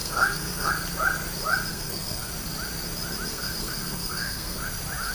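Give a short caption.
Swamp ambience.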